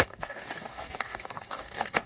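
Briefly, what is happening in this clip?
Rustling and crinkling of a foil-covered protective hood as it is pulled over the head and settled, with scattered clicks and knocks from handling the mask.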